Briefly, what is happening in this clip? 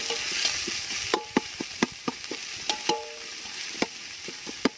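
Sliced onions sizzling in hot ghee in a large metal pot while a steel ladle stirs them, knocking and scraping against the pot with frequent clinks, some of which ring briefly.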